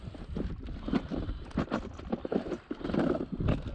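Irregular clatter and knocking of a plastic tackle box being rummaged through, its trays of fishing lures rattling against one another.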